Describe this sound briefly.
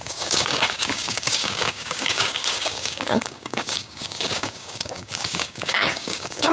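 A paper note crinkling and rustling as it is unfolded and handled, in many small crackles.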